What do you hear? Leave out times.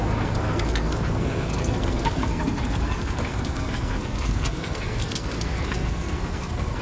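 Jack Russell terriers out on a street walk: scattered light clicks and ticks over a steady low street rumble.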